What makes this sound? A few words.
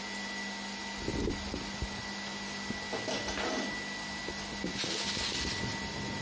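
kitchen utensils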